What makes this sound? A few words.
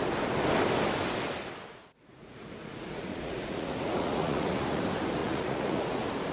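noise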